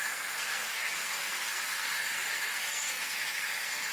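OO gauge model train running along outdoor garden track: a steady whirring of the small electric motor and wheels on the rails.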